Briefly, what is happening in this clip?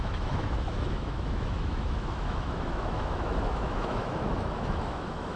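Sea surf washing in among granite boulders on a rocky shore, with wind rumbling on the microphone.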